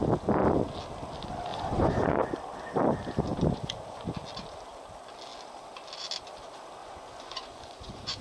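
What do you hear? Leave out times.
Bicycle riding over an uneven lane.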